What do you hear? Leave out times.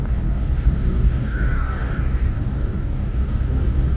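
Outdoor city ambience on a seaside promenade: a steady low rumble of urban and traffic noise.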